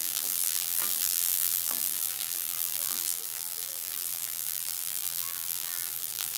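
Sliced onions sizzling in hot oil in a metal kadai, being lightly sautéed while a wooden spatula stirs them, scraping and tapping the pan every second or so.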